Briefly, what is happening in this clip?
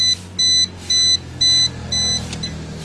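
Generator control panel's warning buzzer beeping with the key switched on: one long high beep.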